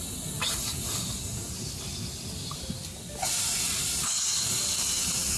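Slices of beef tongue sizzling in a hot pot on a portable gas stove; the sizzle jumps louder about three and a half seconds in and again a second later as more slices go into the pot. A light tap about half a second in.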